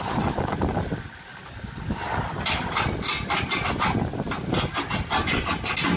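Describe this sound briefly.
Aviation tin snips cutting thin metal ridge roll.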